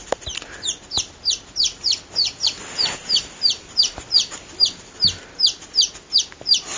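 Baby chick peeping steadily: a long run of short, falling peeps, about three a second.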